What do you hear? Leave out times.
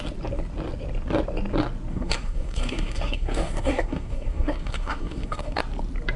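Close-up eating sounds: black bean noodles slurped in with wet mouth noises, and crispy fried chicken bitten and chewed with crunching.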